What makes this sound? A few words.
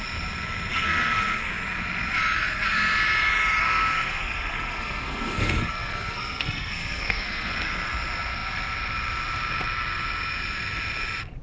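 model train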